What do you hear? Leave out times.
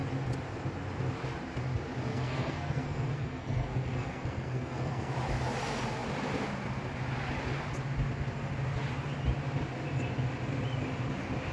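Inside a heavy truck's cab on the move: a steady low diesel engine drone under road noise.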